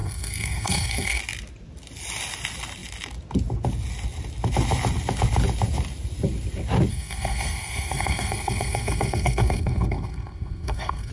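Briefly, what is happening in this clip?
Granulated black powder poured from a plastic cup into a PVC firework mortar tube.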